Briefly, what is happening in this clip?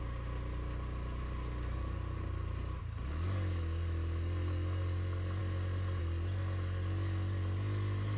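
Honda Livo's single-cylinder motorcycle engine running under load as the bike climbs a rough hill road.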